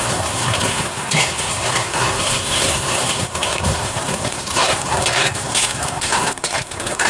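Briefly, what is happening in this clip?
Potato slices frying in oil with chopped garlic and onion in a metal wok: a steady sizzle, with a metal spatula now and then scraping and clicking against the pan as the slices are stirred.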